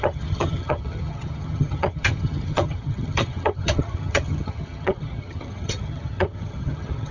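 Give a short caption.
Large knife chopping swordfish flesh into chunks.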